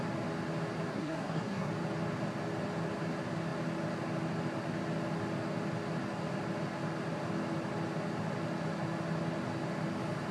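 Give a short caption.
Light turbine helicopter, a Bell 206 JetRanger type, running on the ground with its main rotor turning slowly: a steady, even engine hum and whine with a low drone beneath, holding the same pitch and level throughout.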